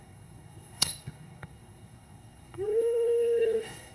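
A person humming one steady held note, a short "hmm" that rises slightly at its start and lasts about a second near the end, after a soft click about a second in.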